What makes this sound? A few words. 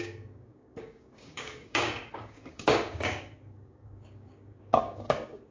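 cookware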